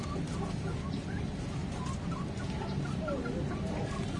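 Chickens clucking faintly in short, scattered calls over a low steady rumble.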